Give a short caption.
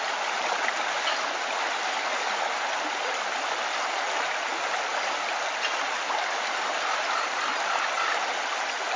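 Stream water flowing steadily with a constant rushing trickle.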